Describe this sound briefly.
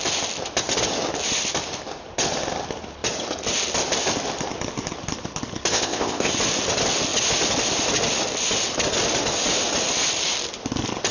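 Fireworks display: aerial shells bursting and crackling in a rapid, near-continuous barrage of sharp reports.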